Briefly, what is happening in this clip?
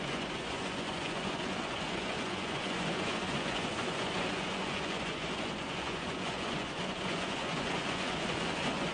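Rain falling on a car's windshield and roof, heard from inside the cabin: a steady, dense patter of drops.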